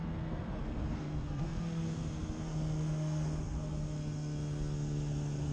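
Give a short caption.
Motorcycle engine running while the bike slows down, with wind rumbling on the microphone.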